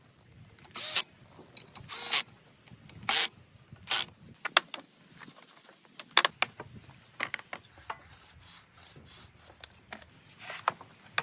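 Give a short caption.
Cordless drill-driver running in short bursts as it drives screws, with clicks and knocks of parts and tools being handled in between.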